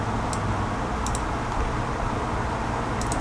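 Computer mouse clicks over a steady hiss: a single click, then a pair a second later, and a quick run of several clicks near the end, with a low bump as it closes.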